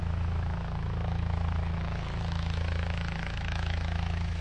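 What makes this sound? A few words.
helicopter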